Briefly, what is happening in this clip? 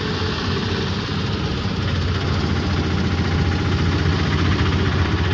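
Auto-rickshaw engine running steadily while under way in city traffic, heard from inside the open cabin. A few short, sharper sounds stand out now and then.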